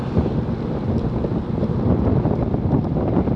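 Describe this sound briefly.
Wind rushing and buffeting over the microphone of a camera on a moving road bike.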